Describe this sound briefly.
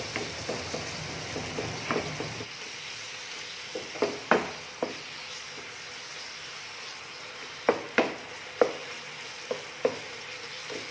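Pieces of meat sizzling in oil in a non-stick frying pan as they are stirred with a wooden spoon: a steady hiss with scattered sharp clicks and knocks.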